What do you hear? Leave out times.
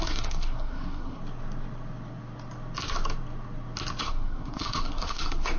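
Typing on a Das Keyboard Professional Model S with clicky Cherry MX Blue switches.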